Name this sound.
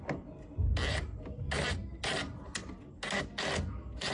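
rubber hose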